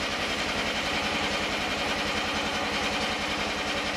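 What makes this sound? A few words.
excavator engine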